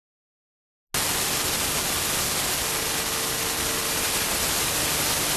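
A second of dead silence, then loud, steady static hiss: noise from a corrupted stretch of the recording.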